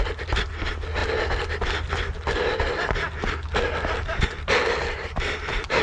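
A trail runner breathing hard in a steady rhythm of heavy pants while running downhill, with quick footfalls on a rough fell path.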